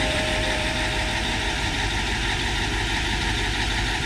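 An engine running steadily at idle, a continuous mechanical drone.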